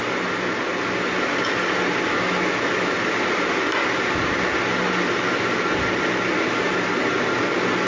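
Steady machine hum with a low steady tone running underneath, and three light clicks of a steel spoon against a ceramic bowl, in the first half.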